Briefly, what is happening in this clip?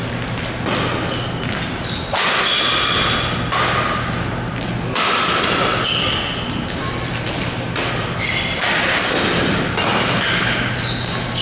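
Badminton doubles rally: rackets striking the shuttlecock in quick, irregular exchanges, some hits much louder than others, echoing in a large hall.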